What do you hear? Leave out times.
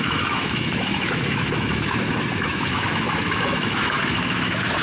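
Feet wading through a flooded, muddy rice paddy, the water sloshing and splashing around the legs at a fairly even level.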